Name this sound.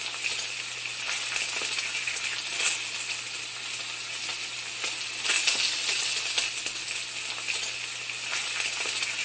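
sizzle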